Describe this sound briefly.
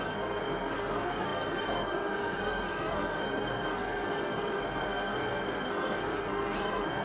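High electrical whine with overtones from a pulsed bifilar-inductor test circuit, over a steady hiss.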